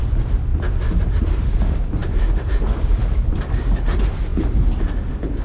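Subway train running in the tunnel: a steady heavy low rumble with scattered clicks and rattles.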